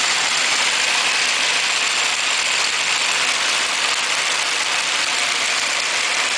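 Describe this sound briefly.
Homemade aluminium crankshaft-and-connecting-rod machine, driven by an electric motor through a gear transmission, running fast with a steady dense whir and clatter.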